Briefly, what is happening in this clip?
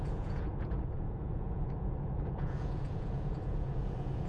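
Tractor-trailer driving on the road: a steady engine and road-noise drone.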